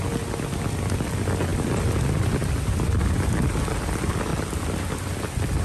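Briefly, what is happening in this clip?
Heavy rain pouring onto pavement, grass and parked cars, a steady dense hiss.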